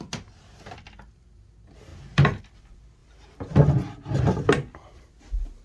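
Wooden dresser drawers being handled and pulled open: a few light knocks, a sharp knock about two seconds in, then a louder sliding scrape of a drawer running out.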